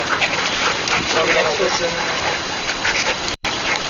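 Small dogs, West Highland white terriers, making short pitched vocal sounds as they play, over people's voices in the background. The sound cuts out for an instant near the end.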